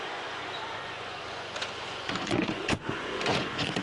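Steady street background noise, then about two seconds in a run of loud, sharp knocks and clicks as fingers handle the helmet and its mounted action-camera mic.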